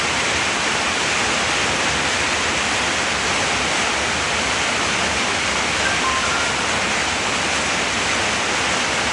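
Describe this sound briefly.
A steady, even hiss, like static or rushing air or water, that does not change; any crunching of the kibble is buried under it.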